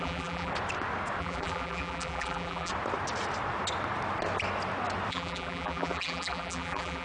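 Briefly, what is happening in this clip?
Tennis balls being struck with a racket and bouncing on a hard court.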